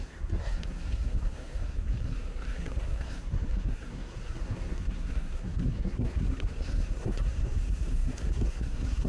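Mountain bike rolling fast down a dirt singletrack, heard from a camera on the rider: wind buffeting the microphone and tyre noise as a steady rumble, with short knocks and rattles from the bike over bumps.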